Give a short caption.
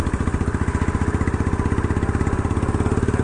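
Royal Enfield Bullet's single-cylinder engine running under way, with an even, rapid beat of exhaust pulses.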